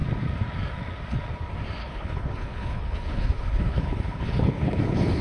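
Wind buffeting the microphone and road rumble from a road bike riding at speed, a dense low rumble that dips slightly about one and a half seconds in, with a faint steady high whine under it.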